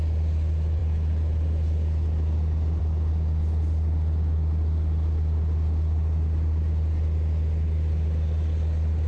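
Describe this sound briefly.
WDG-class diesel locomotive drawing an express train past a station platform.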